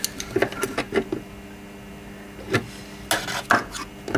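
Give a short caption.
Scattered small metallic clicks and taps as a caliper and cut aluminium pieces are handled on an MDF wasteboard.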